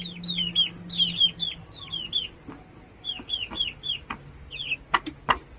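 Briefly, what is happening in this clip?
Young chickens peeping in quick runs of short, high, falling chirps, with lower clucking from the older birds.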